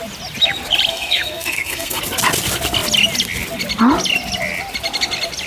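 Small birds chirping, with quick trills now and then. About three and a half seconds in comes one short, sharply rising animal cry, the loudest sound.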